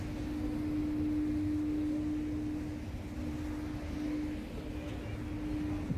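Wind buffeting a phone's microphone on an open cruise-ship deck, with a steady low hum held under it that starts just after the beginning and dips briefly twice.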